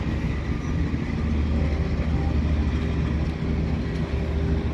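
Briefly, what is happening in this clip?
Steady electrical hum of an SŽ 510 Stadler FLIRT electric multiple unit with its onboard equipment running, with a deep low drone and a few held tones above it.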